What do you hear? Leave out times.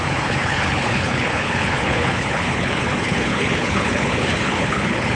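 A boat's engine running steadily as a low drone under a constant rush of noise.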